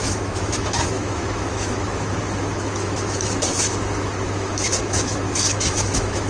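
Cardboard box being handled and its flaps pulled open: a sharp knock about half a second in, another near the middle, then a run of smaller scrapes and rustles near the end, over a steady low hum.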